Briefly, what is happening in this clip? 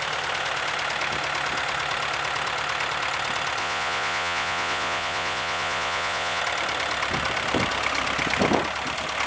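Porsche-Diesel Master tractor's four-cylinder air-cooled diesel engine running steadily at low speed with a fast diesel clatter as the tractor drives slowly.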